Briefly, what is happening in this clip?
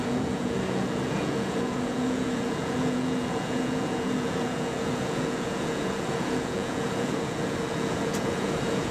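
JR Freight EF64 1000-series DC electric locomotive standing still with its onboard equipment running. The cooling blowers and auxiliary machinery give a steady hum over a constant hiss.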